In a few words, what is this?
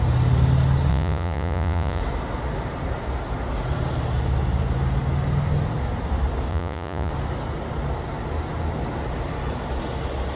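road traffic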